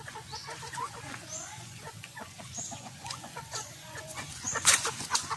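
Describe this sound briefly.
Backyard chickens clucking at feeding time, with a few short high chirps. Sharp knocks and clatters come throughout.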